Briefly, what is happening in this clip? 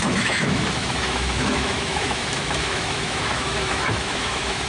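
Paper-converting machine running, turning kraft paper into board strips: a steady mechanical noise with a faint hum. Sharp clatters of board and metal break in now and then.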